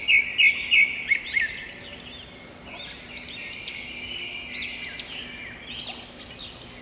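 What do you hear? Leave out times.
Wild songbirds singing, with chirps running throughout.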